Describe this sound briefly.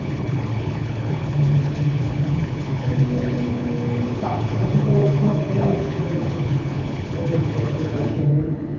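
Farsoon eForm selective laser sintering 3D printer running.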